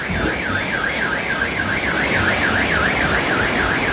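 Car alarm sounding, one tone warbling rapidly up and down about four to five times a second without a break, over the steady rush of floodwater.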